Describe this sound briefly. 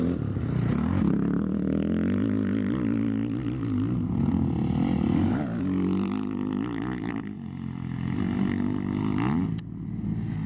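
Motocross dirt bike engines revving hard along the track, the pitch climbing and dropping again and again as the throttle is opened and shut.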